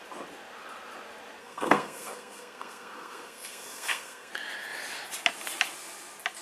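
A single sharp knock about two seconds in, then a few lighter clicks and taps, over faint room hiss.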